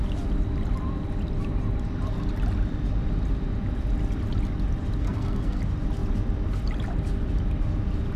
Plänterwald, Berlin, Germany - frog, november
river Spree with free overflowing waves, pale green frog jumps in front of my eyes, flops itself into square hole in concrete surface, after few moments she is out again, sitting, focusing on descended colorful microphone bubbles, after that she's gone ... crows, cement factory
8 November 2015, ~16:00